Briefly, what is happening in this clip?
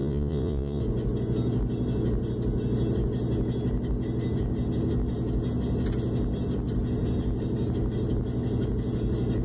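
LS1 V8 of a 1998 Pontiac Trans Am heard from inside the cabin while driving slowly.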